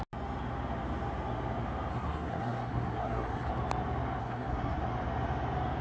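Steady low background rumble of indoor room noise, broken by a split-second dropout just after the start and a faint click about three and a half seconds in.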